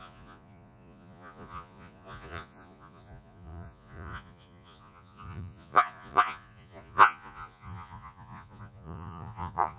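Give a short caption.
A husky and wolfdog pups play-wrestling: low growling and panting.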